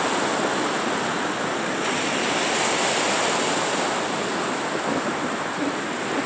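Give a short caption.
Small surf breaking and washing up a sandy beach: a steady rush of water that swells now and then as a wave breaks.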